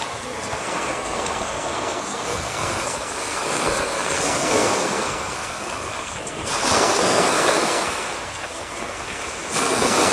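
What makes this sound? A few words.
waves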